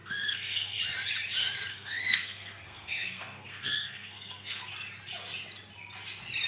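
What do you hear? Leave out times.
Several cockatiels calling: a busy run of short, high chirps and squawks, with a few longer, lower held notes.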